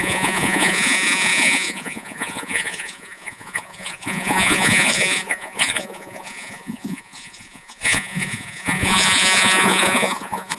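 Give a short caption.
Scuba breathing through a regulator underwater.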